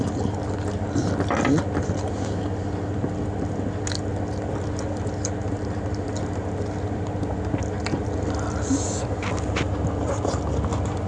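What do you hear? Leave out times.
Close-up eating sounds: fingers mixing rice on a plate and chewing.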